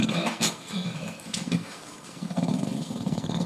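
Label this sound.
dog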